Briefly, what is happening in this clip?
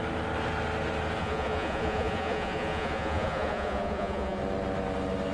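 Paramotor engine and propeller running steadily in flight.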